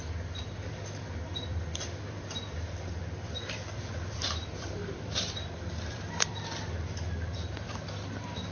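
Baby monkey suckling at a milk bottle: scattered faint sharp clicks over a steady low hum.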